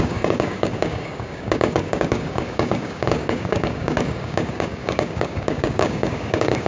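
Fireworks going off in rapid strings of sharp crackling pops, coming in volleys every second or two.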